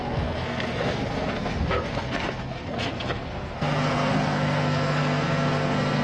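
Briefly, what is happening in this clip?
Diesel tractor engine running steadily while towing a zero-grazer forage wagon along a wet, muddy track.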